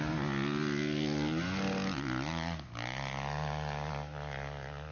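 Dirt bike engine revving hard as it charges up a steep dirt hillclimb. It holds at high revs, its pitch dips and climbs again about two seconds in, and it breaks off briefly near three seconds before running on.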